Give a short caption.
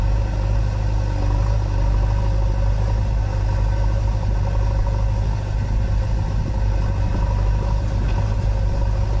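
Mahindra Arjun 555 DI tractor's four-cylinder diesel engine idling steadily.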